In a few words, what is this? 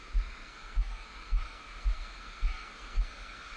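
footsteps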